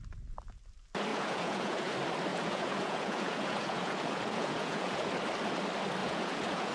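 Mountain stream rushing over rocks, a steady, even water noise that starts suddenly a little over half a second in; before it, only a faint low rumble.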